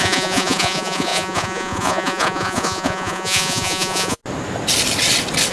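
Leaves and herbs rustling as they are handled and packed into a cooking pot, in several short bursts, with two brief chirps about two seconds in.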